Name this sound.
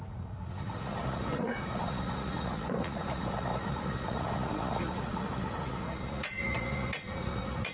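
hammer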